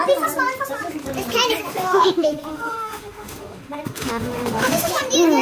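Several children's voices talking and calling over one another, with no single clear speaker.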